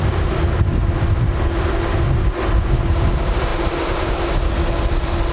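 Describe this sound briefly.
Wind buffeting the microphone over the steady hum of the parked track geometry train's onboard machinery.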